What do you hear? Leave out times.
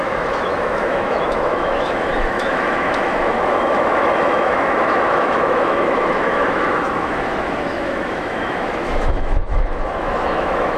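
Widebody twin-jet airliner's engines running steadily at taxi power as it rolls slowly after landing, a continuous jet roar and whine.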